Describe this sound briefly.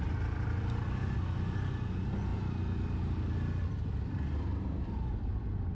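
ATV engine running steadily beneath the rider as a continuous low drone.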